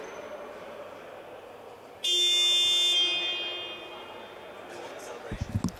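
Basketball scoreboard horn sounding once about one and a half seconds in: a steady buzz that holds for about a second and then fades away, signalling the end of a timeout. A few dull thumps follow near the end.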